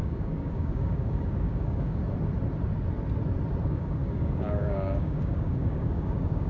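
Steady road and engine noise inside a car's cabin while driving at highway speed, with a brief spoken sound about four and a half seconds in.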